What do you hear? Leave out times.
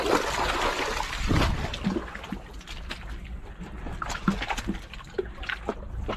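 Mesh keep net full of fish hauled out of a rock pool.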